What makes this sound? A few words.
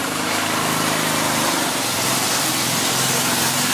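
vehicle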